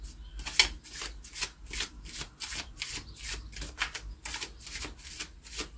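A deck of oracle cards being shuffled by hand: a soft, quick run of card snaps and riffles, about three or four a second.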